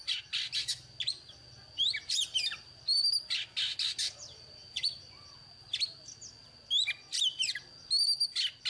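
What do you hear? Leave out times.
Oriental magpie-robin singing: a rapid, varied run of short loud phrases of high whistles, slurred notes and trills, one after another with brief gaps, over a steady thin high tone.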